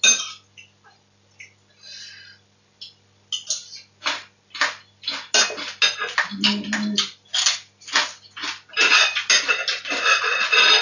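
Metal spoon and tongs clinking and scraping against a bowl while tossing a noodle salad, in irregular clusters of sharp clicks that grow busier near the end.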